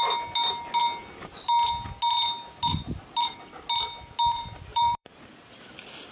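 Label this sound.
dog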